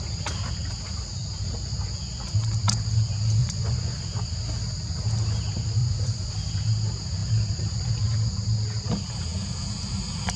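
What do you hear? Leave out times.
Steady insect chorus: a continuous high-pitched shrill drone on two pitches. Underneath, a low hum comes and goes, and a few sharp clicks stand out.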